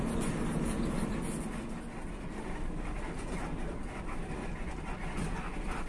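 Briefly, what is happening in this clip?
Cabin noise of an intercity executive coach on the move: a steady engine and road rumble with frequent rattles and knocks from the bodywork.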